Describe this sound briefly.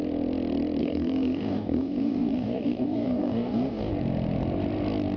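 Motocross bike engine revving hard, its pitch rising and falling again and again as the rider accelerates, shifts and backs off around a dirt track, heard from a helmet-mounted camera.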